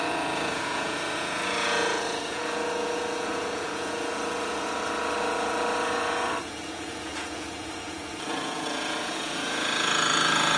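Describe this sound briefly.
Turning gouge cutting a spinning cherry-wood blank on a Delta wood lathe, a scraping cut.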